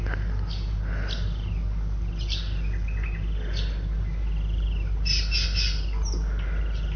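Several wild birds calling: scattered short chirps and a few arched whistled notes, with a denser burst of calls about two thirds of the way in, over a steady low hum.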